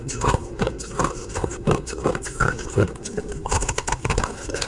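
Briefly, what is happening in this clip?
Thin sheets of clear ice being bitten and chewed.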